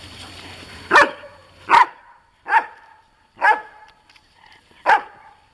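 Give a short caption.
Beauceron puppy barking.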